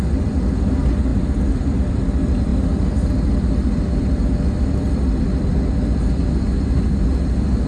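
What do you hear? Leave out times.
Cabin noise inside an Airbus A320neo rolling on the ground after landing: a steady low rumble from the wheels and engines.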